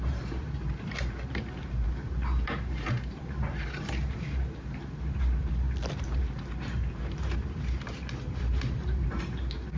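A knife cutting through a crisp batter-fried bread sandwich on a steel plate: scattered crunches and clicks as the blade goes through the fried crust, over a steady low hum.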